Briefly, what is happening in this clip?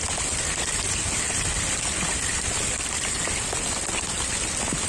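Light rain falling on the surface of a pond: a soft, even patter with a few separate drop ticks.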